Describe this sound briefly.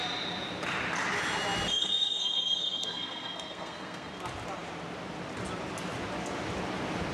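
Basketball game play on a wooden indoor court in a large hall: the ball bouncing repeatedly, with short high squeaks from players' sneakers on the floor. A commentator's voice comes in now and then.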